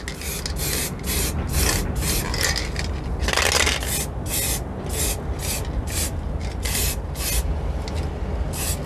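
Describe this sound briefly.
Aerosol spray paint can being shaken, its mixing ball rattling in quick, even clicks, with a few short hisses of spray.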